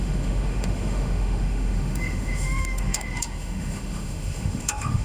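Light metallic clinks of a hand tool and steel return springs as the springs are hooked onto truck drum-brake shoes, a few sharp clicks after the middle and near the end. A steady low rumble runs underneath.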